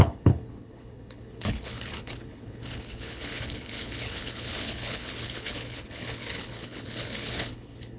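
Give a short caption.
Packing material crinkling and tearing as parts of a coffee maker are taken out of their box, in irregular bursts of rustling. Two sharp knocks stand out.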